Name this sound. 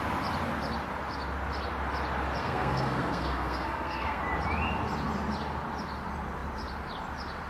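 bird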